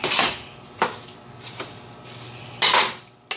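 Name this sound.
pot stirring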